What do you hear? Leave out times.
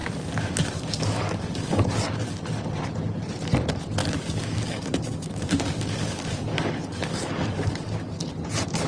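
Hands crushing and crumbling dry, dusty powder blocks: a continuous soft crunching and crumbling, with sharper cracks scattered irregularly throughout.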